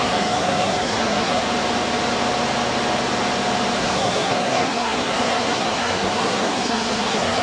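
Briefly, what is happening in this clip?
Steady cockpit drone of a Lockheed Super Constellation's four Wright R-3350 radial piston engines and propellers in flight, with a steady high tone over it and a slow throb in the low end.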